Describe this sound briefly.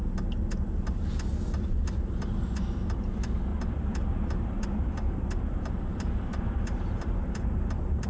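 Car driving, heard from inside the cabin: steady low engine and road rumble throughout.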